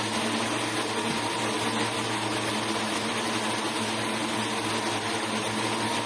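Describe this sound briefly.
Textile yarn machines running: a steady, even mechanical whir with a constant hum underneath.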